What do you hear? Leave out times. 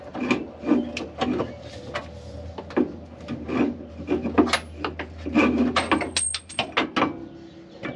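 Irregular metallic clicks, knocks and clanks from a new gas shock absorber and its mounting hardware being worked into the rear upper mount of a Chevy Astro/GMC Safari by hand, with rattles and rubbing of parts and tools.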